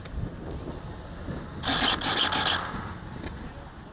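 Handling noise on a small action camera: hands and clothing rubbing and scraping against the camera as the glider it is mounted on is held and turned, with a louder burst of several quick scrapes about two seconds in.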